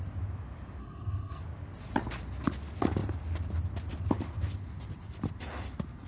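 Tennis rally on a clay court: a sharp racket-on-ball hit about three seconds in, the loudest sound, with a few fainter ball hits or bounces and footsteps on the clay around it.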